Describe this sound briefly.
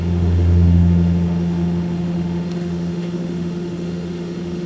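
Low droning tones held steadily.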